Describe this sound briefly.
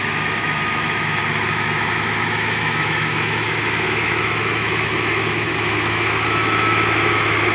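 Tractor diesel engines running steadily under load as two tractors hitched together slowly tow a loaded trolley. The note holds, creeping slightly higher.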